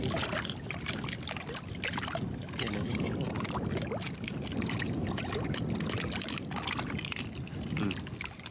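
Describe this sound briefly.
A flat metal blade scraping and prying at a bed of oyster shells, with many sharp clicks and crunches of shell as the oysters are pried open.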